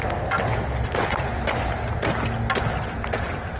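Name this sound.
footsteps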